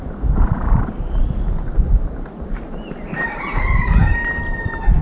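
A rooster crowing once, a single call of about a second and a half just past the middle, over a low rumble.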